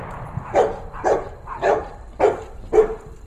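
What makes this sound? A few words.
pistol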